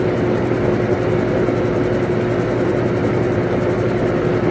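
Steady machine hum with a constant droning tone and a soft hiss, from an appliance running in the room.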